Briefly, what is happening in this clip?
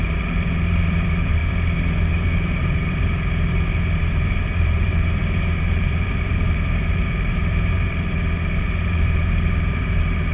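Light bush plane's piston engine and propeller running at steady takeoff power, heard from inside the cockpit as a loud drone of several steady tones.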